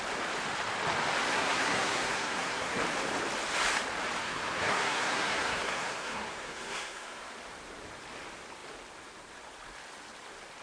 Kıran Mahallesi, Menteşe/Muğla, Turkey - Waves 2
Karya Beach Camp, night time, sounds of waves by the rocks
Unnamed Road, Menteşe/Muğla, Turkey, 31 July 2017